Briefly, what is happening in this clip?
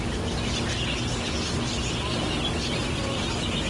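A flock of budgerigars chirping and chattering continuously, with many short quick calls overlapping.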